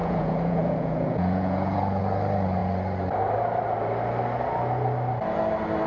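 Off-road 4x4 engines, a UAZ-469 among them, running hard at high revs while ploughing through deep mud, each engine note steady and jumping abruptly to a new pitch every couple of seconds.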